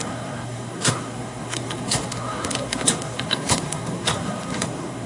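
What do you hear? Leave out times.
Sharp, irregular metal clicks and taps of a hand tool against the parts of an IBM Selectric typewriter's mechanism.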